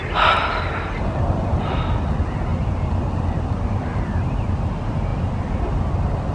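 Wind buffeting the microphone with a steady low rumble, and a woman breathing out audibly about half a second in.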